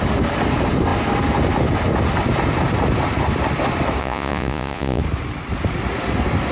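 Crawler bulldozer working: its diesel engine runs steadily under the dense clatter of its steel tracks, easing off slightly about five and a half seconds in.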